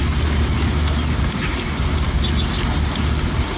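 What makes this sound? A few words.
screwdriver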